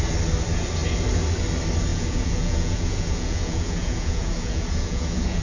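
A loud, steady, deep rumble with a hiss over it, a disaster-style rumble effect for stars falling to the Earth.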